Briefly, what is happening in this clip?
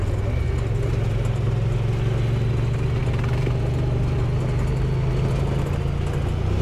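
Side-by-side UTV engine running while driving on a trail.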